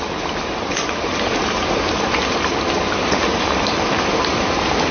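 Mutton gravy bubbling in a large pot on the boil: a steady bubbling hiss with scattered small pops, and one sharp click about a second in.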